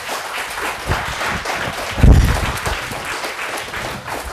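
Audience applauding, with one loud, low thump about two seconds in.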